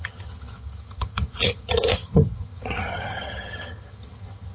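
Small metal engine parts being handled on a workbench: a few light clicks and knocks, then one sharp clunk about two and a half seconds in, followed by a second or so of soft rubbing.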